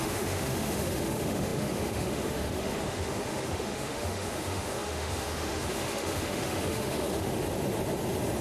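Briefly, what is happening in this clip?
Ocean surf.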